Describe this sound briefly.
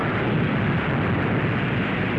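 Atomic bomb explosion on the soundtrack.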